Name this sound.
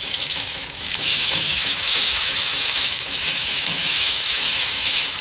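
sizzling steak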